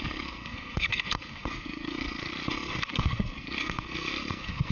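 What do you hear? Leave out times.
Dirt bike engine being ridden hard, its revs rising and falling through the throttle.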